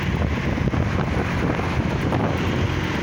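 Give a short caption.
Honda CG 125's single-cylinder four-stroke engine running steadily while the bike is ridden. Wind buffets the microphone, and the engine note shifts several times.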